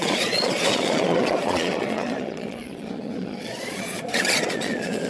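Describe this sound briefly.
Radio-controlled monster trucks racing over dirt jumps: motors and gears whining as they rev up and down, tyres scrabbling on the dirt, and sharp knocks from the trucks landing.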